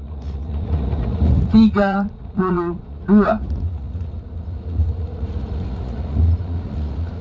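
Steady low rumble of road and engine noise inside a moving bus, with a voice speaking briefly about one and a half seconds in.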